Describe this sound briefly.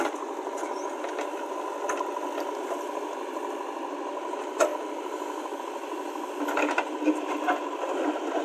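JCB backhoe loader's diesel engine running steadily under load as its backhoe bucket digs into dry soil, with scattered knocks and clatters of earth and stones against the bucket.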